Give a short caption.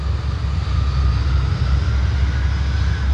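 Four Lycoming ALF 502 turbofans of a BAe 146-200 spooling up to take-off power.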